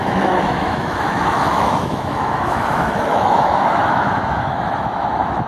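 Road traffic on a city bridge: a trolleybus passes close, then cars go by, a rush of tyre and engine noise that swells twice.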